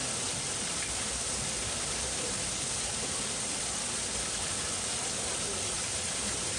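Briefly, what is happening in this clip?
Steady rushing, hissing noise at a constant level, with faint voices murmuring underneath.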